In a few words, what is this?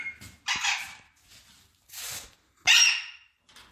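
parakeet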